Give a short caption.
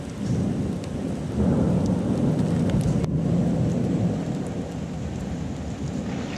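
Thunderstorm: rolling thunder over steady rain.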